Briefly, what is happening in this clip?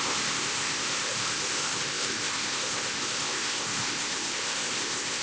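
Small waterfall pouring off a rock ledge and splashing onto a boulder and rocks below: a steady rush of falling water.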